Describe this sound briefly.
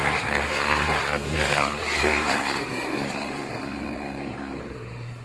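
Radio-controlled model helicopter in flight.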